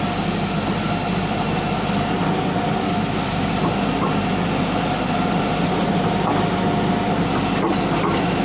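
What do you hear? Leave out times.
Hitachi EX120 excavator's diesel engine running steadily as the machine digs, with sharp clanks and knocks from the working bucket several times.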